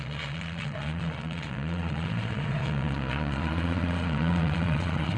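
A motor engine running steadily nearby with a low hum, growing louder over the few seconds.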